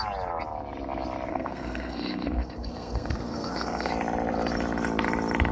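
Small two-stroke gas engine of a Primal RC dragster running steadily at low speed, heard at a distance and growing a little louder near the end.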